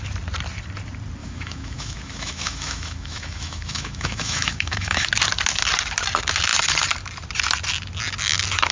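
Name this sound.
plastic bottle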